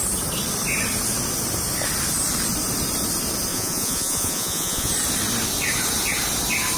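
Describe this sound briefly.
Tropical forest ambience: a steady, high-pitched insect chorus, with a dozen or so short bird chirps scattered through it.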